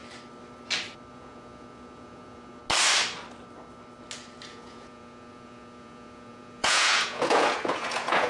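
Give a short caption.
Solenoid valve air cannon firing 6mm steel BBs.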